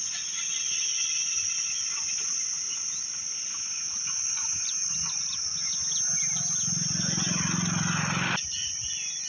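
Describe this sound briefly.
A steady high-pitched insect drone throughout.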